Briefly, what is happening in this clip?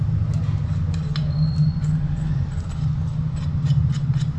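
Metal spoon scraping and clinking against a small steel tempering pan as hot tempering is emptied onto mashed potatoes, in many irregular clicks and scrapes.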